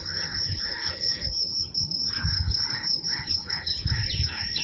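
Steady high-pitched insect chirring, with faint intermittent chirps over it.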